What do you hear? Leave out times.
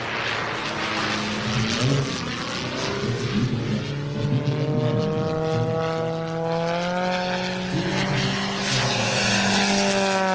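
150 cc four-cylinder engine and propeller of a large radio-controlled Cap 232 aerobatic model plane in flight.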